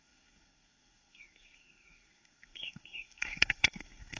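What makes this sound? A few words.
shotgun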